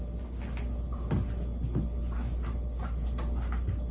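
Scattered light knocks and scuffs as a person shifts about in a wooden underfloor hatch and begins to climb out onto the floor, the two clearest about a second and a half and two seconds in, over a steady low hum.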